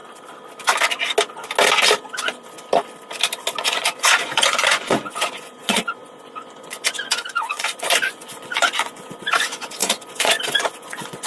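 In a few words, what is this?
kitchen items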